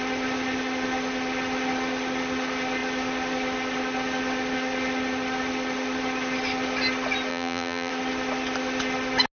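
A steady electric whir and hum from a small motor, with a few light clicks shortly before it cuts off suddenly near the end.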